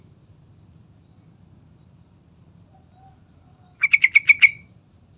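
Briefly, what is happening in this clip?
Yellow-vented bulbul calling.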